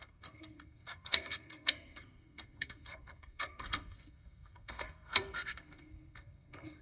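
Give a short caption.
Parking-brake cable and adjuster hardware being worked into place by hand: irregular metallic clicks and clinks.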